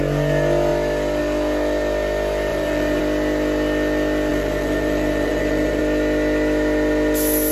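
Air compressor running steadily with the hiss of a Marshalltown Sharpshooter hopper gun spraying joint compound texture at about 45 PSI. The sound cuts off abruptly near the end.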